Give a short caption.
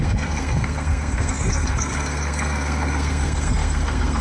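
Diesel dump truck engine running with a steady low hum as the truck tips its load of dirt.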